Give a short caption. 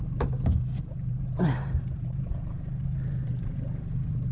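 A boat motor running steadily at low speed.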